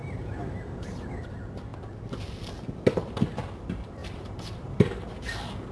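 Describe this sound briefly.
Tennis racket hitting the ball during practice.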